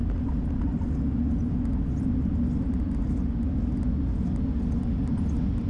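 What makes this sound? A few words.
wind noise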